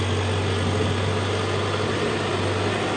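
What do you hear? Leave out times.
Case backhoe loader's diesel engine running under work, its note shifting up and down.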